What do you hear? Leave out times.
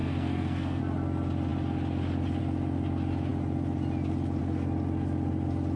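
The fishing boat's engine and deck machinery running with a steady, unchanging low drone.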